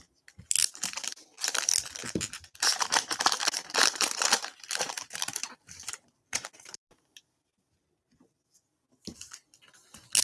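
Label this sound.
card pack wrapper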